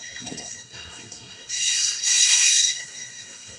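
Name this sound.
train wheels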